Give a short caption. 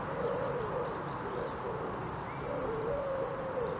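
A dove cooing in a run of low, wavering calls.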